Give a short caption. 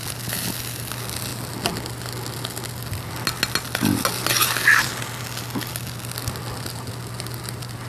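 Metal ladle scraping and knocking against a wok as freshly fried rice is scooped out into a bowl, with a light sizzle from the hot pan and a wood fire crackling.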